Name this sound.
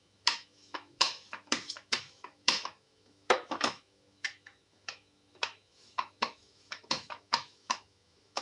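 rolling pin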